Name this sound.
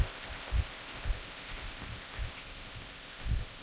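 insects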